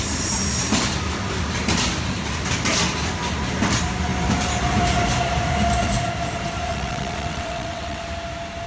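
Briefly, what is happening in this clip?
Renfe Class 130 (Talgo) passenger train passing through a station at speed. It builds up with a hiss.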